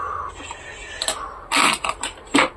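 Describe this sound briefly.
Light clicks and knocks of small objects being handled and set down on a dresser, with a drawer pulled open.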